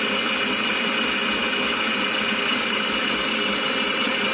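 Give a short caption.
Electric stand mixer motor running steadily with a constant whine, its flat beater churning a thick, half-frozen mango ice-cream mixture in a stainless steel bowl.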